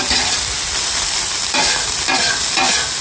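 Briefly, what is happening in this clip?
Garlic fried rice sizzling on a hot steel flat-top griddle while a metal spatula scrapes and clicks against the griddle plate, tossing and chopping the crisping rice.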